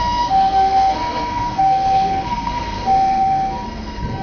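Japanese ambulance's two-tone siren: a higher and a lower tone alternating evenly, each held for about two-thirds of a second. A steady low engine and traffic noise runs beneath.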